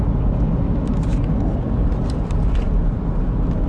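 Steady low rumble of a car driving on the road, heard from inside the cabin: engine and tyre noise, with a few faint light clicks in the first couple of seconds.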